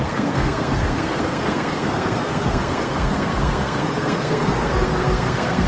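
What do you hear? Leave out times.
Shallow creek water rushing over a low rock ledge and across stones, a steady rush.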